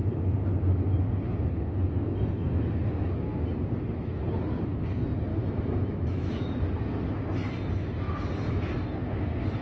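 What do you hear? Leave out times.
Freight train passing.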